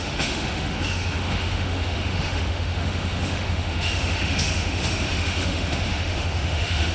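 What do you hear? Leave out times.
Freight train of tank cars rolling past.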